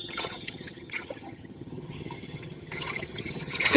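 A hooked grass carp splashing at the water's surface, with the biggest splash near the end as it is hauled out onto the bank.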